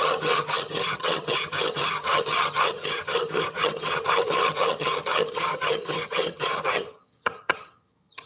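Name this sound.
hand file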